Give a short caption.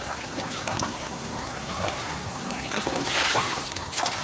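Water splashing and trickling in irregular bursts around a wooden boat being poled through shallow, weedy lake water.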